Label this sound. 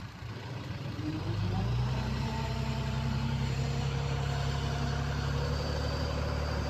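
diesel engine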